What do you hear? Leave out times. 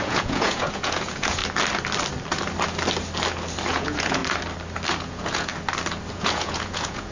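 Kitchen work at an okonomiyaki griddle: a dense, irregular run of crackling and sharp clicks over a steady low hum.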